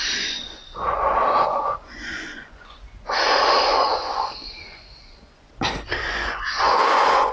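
A woman breathing hard through her mouth while doing leg raises: about five long, noisy breaths in and out, each a second or so, with short pauses between them.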